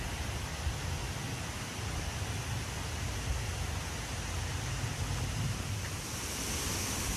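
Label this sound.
waterfall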